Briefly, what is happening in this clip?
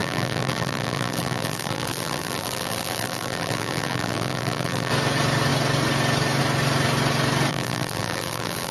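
A steady motor hum from metalworking in a steel shop.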